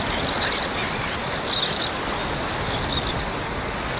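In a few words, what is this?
sea waves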